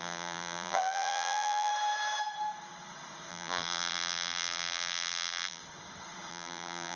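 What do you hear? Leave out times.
GWR Modified Hall two-cylinder steam locomotive 'Foremarke Hall' hissing steam while it stands.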